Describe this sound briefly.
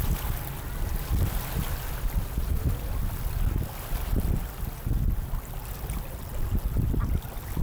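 Strong wind buffeting the microphone in gusty, rumbling swells, with small lake waves lapping at the shore underneath.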